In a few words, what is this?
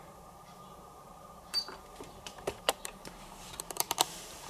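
clicks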